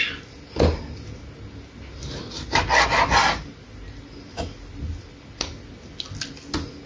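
A large chef's knife slicing raw pork neck on a bamboo cutting board: rasping strokes through the meat, with sharp knocks of the blade on the board, the loudest about half a second in.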